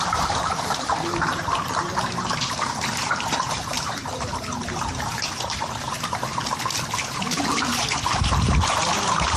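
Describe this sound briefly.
A crowd of people making the sound of rain with their hands: a steady pattering hiss of rubbed palms and many small clicks.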